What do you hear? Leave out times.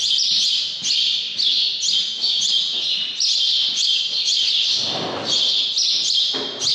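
Many small birds chirping in a dense, continuous chorus of quick, high chirps, with a few duller knocks from work going on underneath.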